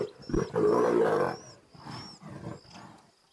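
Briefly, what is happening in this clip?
Big-cat vocalizations.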